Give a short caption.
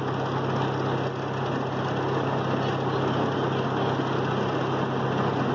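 Small engine of a miniature park train's locomotive running steadily as the train travels along the track: a low hum over a broad rushing noise.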